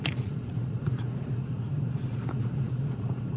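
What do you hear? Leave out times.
Paper photobook pages being turned and rustling, with scattered light taps and clicks from cardboard album packaging and a plastic CD tray being handled.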